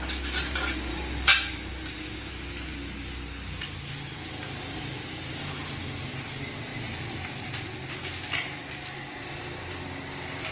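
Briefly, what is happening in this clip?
Metal spatula scraping and knocking against an aluminium wok in irregular strokes as tempoyak is stirred and broken up.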